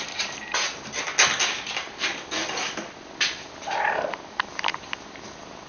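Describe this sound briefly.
Four-week-old kittens mewing: many short, high squeaky calls, some in quick runs of two or three, with a few lower, longer mews. Scattered light scuffs and taps run between the calls.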